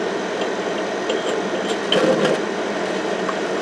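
Household vacuum cleaner motor running steadily, pulling vacuum through the hose on a hot investment-casting flask. A short scrape comes about two seconds in.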